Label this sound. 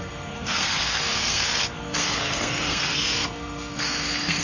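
spray can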